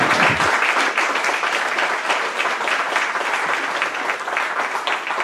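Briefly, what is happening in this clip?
Audience applauding.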